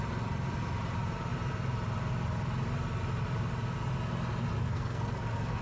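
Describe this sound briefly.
Petrol engine of a 2-6-2 petrol-hydraulic miniature railway locomotive, running steadily while it pulls the train. Heard close up from the driving cab.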